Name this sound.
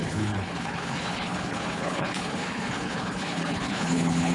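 crane truck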